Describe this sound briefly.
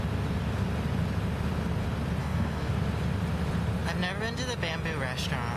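Steady low rumble of road and engine noise inside a moving car's cabin.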